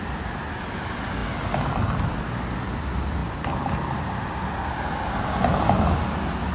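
Road traffic on a city street: cars passing, a steady rumble that swells a few times and is loudest about five and a half seconds in.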